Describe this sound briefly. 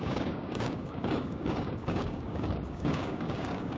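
Controlled demolition of several brick high-rise apartment blocks with explosive charges.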